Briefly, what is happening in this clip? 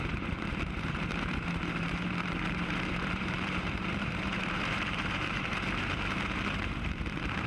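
Racing kart engine at racing speed, heard from on board, running continuously with its pitch shifting now and then through the laps.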